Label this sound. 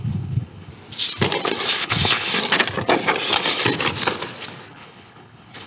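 paper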